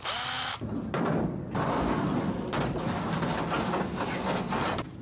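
A cordless impact driver whirs briefly, its motor spinning up, followed by about four seconds of dense, rough working noise.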